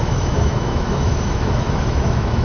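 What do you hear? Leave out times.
Steady low rumble and hum of a Singapore MRT train standing at an underground platform with its doors open: the carriage's air-conditioning and the station's ventilation, with a faint steady whine above.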